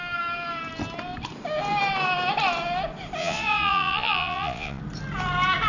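Toy crying baby doll playing a recorded infant cry: long wailing cries, about four of them, each breaking off and starting again with a wavering pitch.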